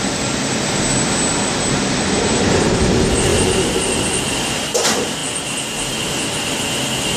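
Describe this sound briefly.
Steady loud noise of factory machinery around a steel-coil feeding line.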